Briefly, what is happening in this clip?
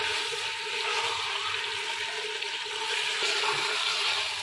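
Mutton pieces sizzling steadily in hot oil in a clay handi while being stirred with a wooden spatula.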